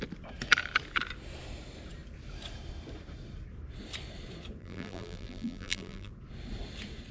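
Fishing tackle being handled in a small plastic case: a sharp knock at the start, a few clicks about half a second in, then scattered light clicks and rattles over a steady low rumble.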